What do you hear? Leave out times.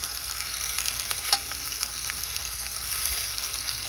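Sliced hot dogs frying with diced onion and jalapeño in a nonstick pan, sizzling steadily.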